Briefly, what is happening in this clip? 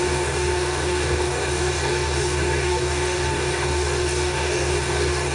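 Belt-driven spindle of a CNC-converted Grizzly G0704 mill running steadily at about 4,500 rpm, its motor fed at 90 Hz by a VFD. An even machine hum with a steady whine and no change in speed.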